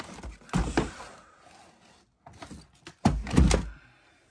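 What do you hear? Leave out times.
Irregular thunks, knocks and clatter of objects being handled and shifted around.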